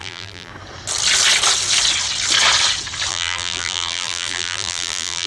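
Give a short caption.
Heated mud bath churning and splashing.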